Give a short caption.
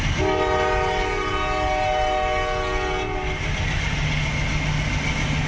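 Freight train's diesel locomotive horn sounding as the train passes.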